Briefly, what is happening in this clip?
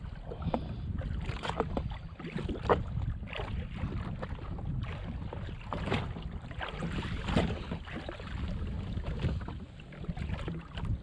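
Small waves slapping and splashing against a jet ski's hull, with wind buffeting the microphone and frequent short, irregular knocks.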